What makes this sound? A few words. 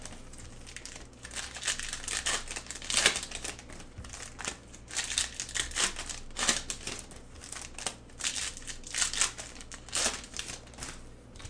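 trading cards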